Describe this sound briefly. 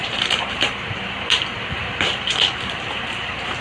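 Plastic packaging crinkling and rustling in the hands, with scattered sharp crackles and clicks.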